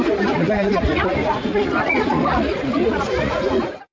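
People talking, several voices overlapping in casual chatter.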